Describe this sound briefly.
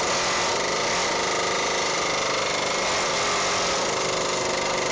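Pneumatic air hammer driving a Vibroshock impact adapter into a ratchet and 14 mm socket on a dry, rusted lawn mower blade bolt, hammering continuously to shock the seized bolt loose.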